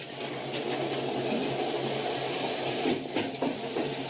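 Steady sizzling and crackling from food cooking in a pot on a clay stove, with a faint low hum underneath.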